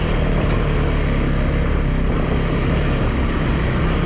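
Motorcycle engine running steadily while riding, with wind and road noise on the microphone.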